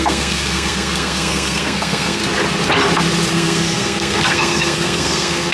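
Excavator working: its engine runs as a steady low drone with a hydraulic whine that comes and goes. There are crunching scrapes of the bucket in earth and stones, the loudest about two and a half seconds in and again near the end.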